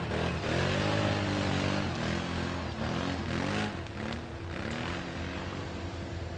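ATV engine revving up and down again and again, its pitch rising and falling in quick swells over a rough rushing noise, with a steady hum underneath.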